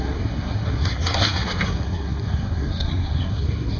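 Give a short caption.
Steady low rumble of wind buffeting the microphone on a kayak.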